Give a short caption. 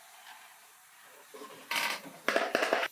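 Small plastic balls clattering and rolling inside a turning LEGO Great Ball Contraption screw lift built from transparent orange curved panels.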